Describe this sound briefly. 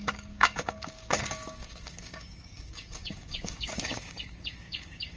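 Fish slapping and clattering into an aluminium basin as they are tipped out of a woven bag.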